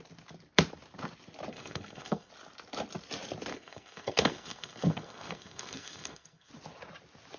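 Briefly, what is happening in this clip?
Plastic shrink-wrap being torn and crumpled off a cardboard trading-card hobby box, a continuous crackle with several sharp snaps of the film.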